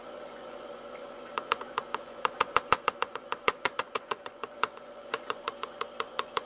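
A rapid run of sharp clicks, about five or six a second, starting about one and a half seconds in, pausing briefly just past the middle and stopping near the end, over a steady hum.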